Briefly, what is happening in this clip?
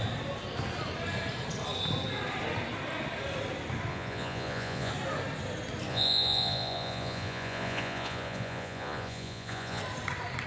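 A basketball game in a gym: the ball bouncing on the hardwood court and voices of players, coaches and spectators echoing in the hall. Several short, high squeaks come and go.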